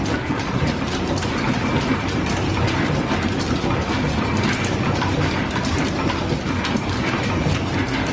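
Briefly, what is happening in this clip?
Belt-driven metal shaper running, its ram stroking back and forth as the tool cuts, with a steady rhythmic clatter of the machine and its line-shaft drive.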